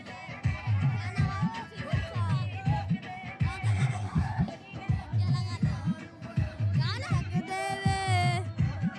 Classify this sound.
Soundscapes > Urban